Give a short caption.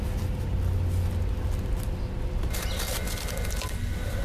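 Plastic wrap crinkling, with a few sharp clicks and light knocks, as a shrink-wrapped fretsaw in its card sleeve is handled.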